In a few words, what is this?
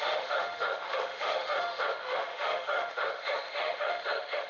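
model train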